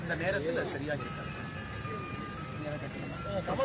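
Low, steady rumble of street traffic. A man's voice is heard in the first second. Through the middle a thin, steady high tone is held, stepping in pitch a couple of times.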